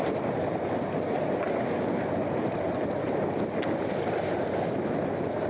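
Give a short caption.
Steady wind buffeting the microphone over the rush of choppy sea on an open fishing boat.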